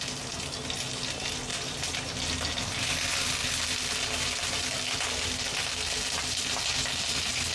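Cauliflower florets sizzling in hot oil in a nonstick pan as they are dropped in one by one for shallow frying, with small taps as they land; the sizzle grows louder about two and a half seconds in as more florets go in.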